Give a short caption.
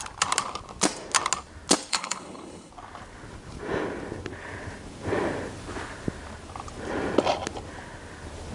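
Paintball markers firing.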